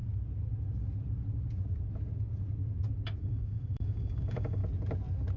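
Boat engine running steadily: a loud, even low drone.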